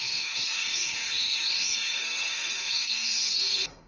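Benchtop bandsaw running, its blade cutting a sheet of plastic handle material: a steady high whine with short rising and falling squeals as the blade bites. It stops suddenly near the end.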